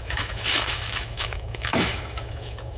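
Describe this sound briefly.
Dry dead wood snapping in sharp cracks, about seven clear ones spread out, between stretches of twigs and dry leaves rustling and crunching as a long branch is pulled and broken by hand.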